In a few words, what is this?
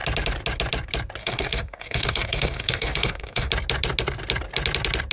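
typewriter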